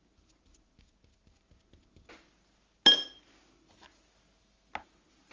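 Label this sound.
clink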